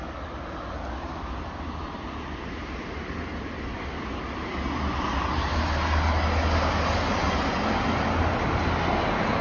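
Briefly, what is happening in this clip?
Road traffic noise of a city street.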